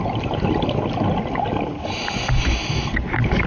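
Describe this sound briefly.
A scuba diver breathing through a regulator underwater.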